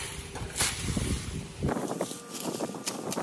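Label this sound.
dry leaves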